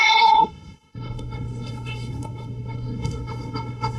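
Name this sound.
cat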